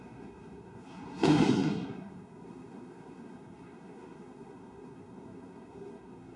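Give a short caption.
Two heavy thuds of judoka being thrown onto tatami mats.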